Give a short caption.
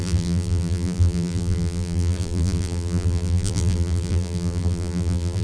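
Firewood burning: a steady low rumble of flames with scattered sharp crackles and pops.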